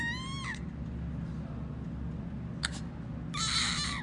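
Baby goat kid bleating twice: a high, clear cry near the start and a raspier, noisier one about three and a half seconds in. A brief click falls between them.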